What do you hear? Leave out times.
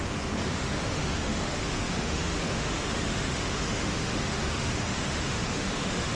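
Waterfall crashing into its pool.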